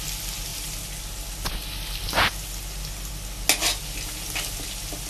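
Crushed ginger and garlic sizzling in hot oil in a kadai, with a steel ladle stirring them and scraping the pan a few times. The loudest scrape comes a little under two and a half seconds in.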